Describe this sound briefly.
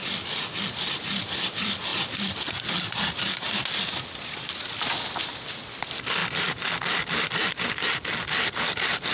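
Saw blade in a homemade green-wood bow saw frame cutting wood in quick, even back-and-forth strokes.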